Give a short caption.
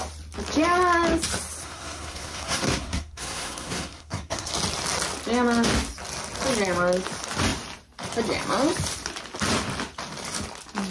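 Plastic packaging on pajama sets crinkling and rustling in quick, irregular bursts as the packs are handled and stuffed into a plastic bag. A few short, high voice sounds come in between.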